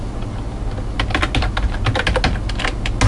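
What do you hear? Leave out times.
Computer keyboard being typed on.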